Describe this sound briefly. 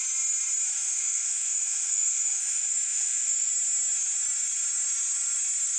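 Small motor and gearbox of a 1/16 scale model crane truck's winch whirring steadily with a high whine as it lowers a suspended model truck.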